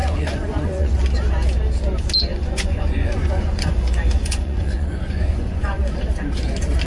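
Volvo B11RT coach's engine, an 11-litre six-cylinder, giving a steady low drone inside the cabin as the coach moves off slowly, with scattered clicks and rattles from the interior. A short high beep sounds about two seconds in.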